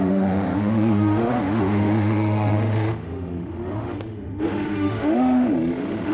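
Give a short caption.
Four-stroke motocross bike engines revving hard, pitch climbing and dropping again and again as the riders work the throttle and shift gears.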